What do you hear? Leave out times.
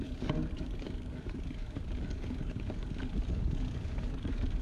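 Mountain bike rolling downhill on rocky, leaf-covered singletrack: a continuous tyre rumble over dirt and rock, with many short rattles and clacks from the bike.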